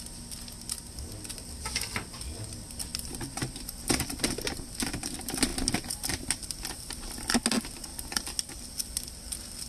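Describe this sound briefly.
Propane burner of a Solo Stove Pi Prime pizza oven running steadily with a high hiss while a pizza bakes, with scattered crackling ticks.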